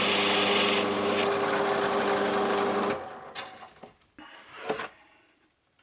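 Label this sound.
drill press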